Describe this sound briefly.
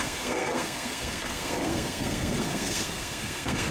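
Band sawmill blade wheel worked by hand: several short, irregular scraping strokes as the bandsaw blade is forced against a cut jammed with wet sawdust.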